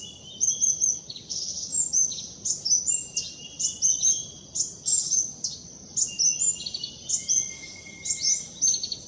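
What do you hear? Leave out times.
Male black-throated sunbird calling without a break: rapid, sharp, high-pitched notes.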